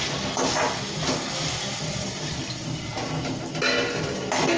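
A spatula stirring and scraping cauliflower and potato pieces in a metal kadai, with a steady sizzle from the pan underneath. A few sharper scrapes against the pan stand out, the loudest about four seconds in and a cluster near the end.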